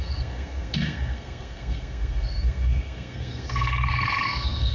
Soundscapes > Urban
Roadside recording with phone microphone, 8pm in April. Finland. Various birdsong and woodpeckers, intermittent traffic, some human voices.